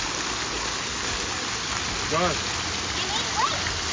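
Water from a tiered fountain falling and splashing steadily into its basin.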